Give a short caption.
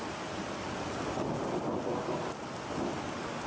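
Steady rain with rolling thunder.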